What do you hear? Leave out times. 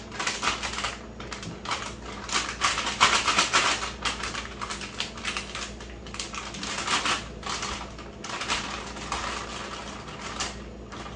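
A metal cooking utensil clicking and scraping against cookware.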